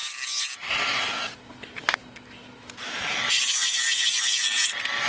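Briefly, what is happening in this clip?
Dremel rotary tool's grinding stone grinding down a small fibreglass circuit board to expose its inner copper layers.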